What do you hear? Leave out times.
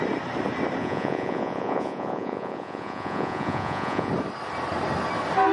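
Semi trucks driving past, diesel engines and tyres making a steady rushing noise.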